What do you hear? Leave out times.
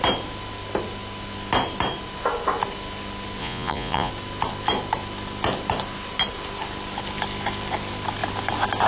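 Pestle crushing peeled garlic and boiled potato into a paste in a mortar.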